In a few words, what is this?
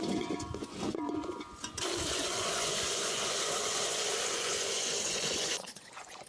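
water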